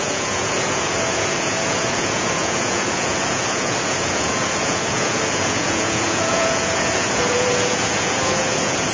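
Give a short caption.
Waterfall pouring, a loud, steady, unbroken rush of falling water.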